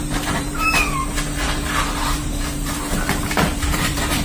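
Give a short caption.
Kittens about four weeks old mewing with a couple of short, high, falling mews.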